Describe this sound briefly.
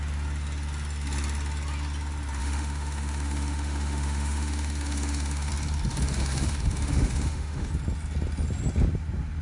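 Small crawler bulldozer's diesel engine running steadily under load as it pushes dirt.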